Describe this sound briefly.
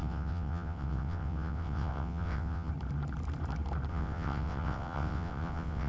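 Steady rush of wind buffeting a bicycle-mounted camera's microphone, mixed with the hum of road-bike tyres rolling on asphalt, heaviest in the low bass.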